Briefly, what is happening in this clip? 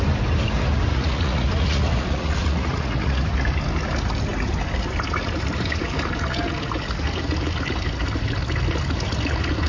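Steady rush of running water over a low rumble.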